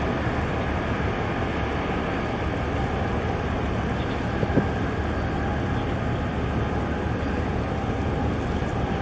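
Steady low rumble of harbour ambience as a large container ship and its tug pass, with a faint steady hum running through it and a single small click about four and a half seconds in.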